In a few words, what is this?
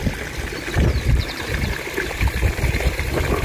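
stream water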